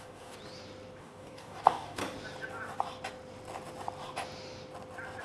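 Kitchen knife slicing a red onion thinly on a wooden cutting board: faint, irregular taps of the blade on the board, starting about one and a half seconds in.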